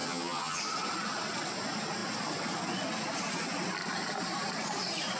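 Steady outdoor background noise with a constant faint high tone, and two short, faint chirps that fall in pitch, about half a second in and near the end.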